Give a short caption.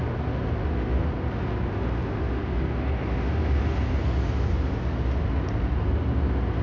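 Steady low rumble of restaurant background noise, with a few faint clicks scattered through.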